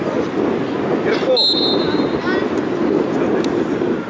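Shouts of voices at a youth football match over a steady rush of wind on the microphone, with a short, high whistle blast about one and a half seconds in.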